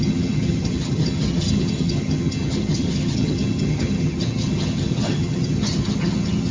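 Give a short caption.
Coal train's loaded open-top cars rolling steadily past, a continuous rumble of wheels on rails with clickety-clack from the rail joints.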